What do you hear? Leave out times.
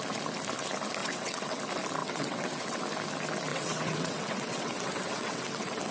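Spicy tilapia curry simmering in a wok over a medium flame, a steady fine crackle, as instant coconut milk is squeezed into it from a sachet.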